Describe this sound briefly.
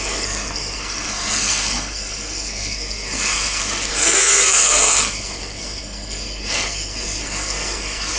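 A man's hard breathing while pressing a barbell overhead.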